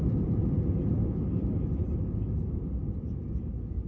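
Cabin noise of an Airbus A320 with CFM56-5B engines rolling on the ground after landing: a deep, steady rumble that slowly fades as the aircraft slows.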